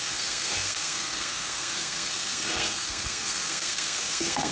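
Chopped onions sizzling steadily in a little oil in a frying pan as they soften toward light brown, stirred with a wooden spatula that scrapes the pan briefly twice.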